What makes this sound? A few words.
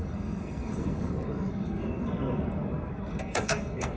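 car door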